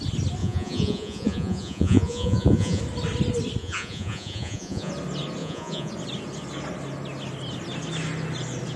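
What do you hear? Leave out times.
Small birds chirping in the background, many short high calls throughout.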